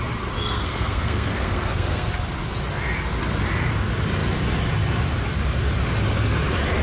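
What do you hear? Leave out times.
Busy city street traffic: motorbikes and scooters riding past close by, with short horn toots over a steady traffic rumble.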